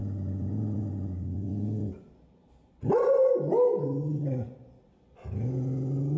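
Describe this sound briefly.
Beagle baying at a cat outside: a series of long drawn-out calls, some staying low and rough, others rising sharply into a high wavering howl.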